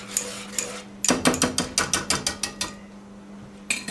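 A metal spoon clinking against a stainless steel pan while stirring a thick sauce: a few light knocks, then a quick run of about a dozen clinks over a second and a half, and one more clink near the end.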